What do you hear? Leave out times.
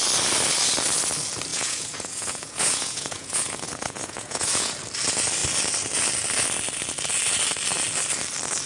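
Hawawshi, minced-meat-stuffed bread loaves, sizzling as they fry in oil in a frying pan. Scattered clicks and scrapes come from a utensil turning them in the pan.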